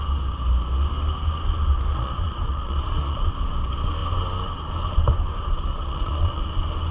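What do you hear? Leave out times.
Suzuki LT80 ATV's small two-stroke single-cylinder engine running under way, its pitch rising and falling repeatedly as the throttle is worked, over a heavy low rumble.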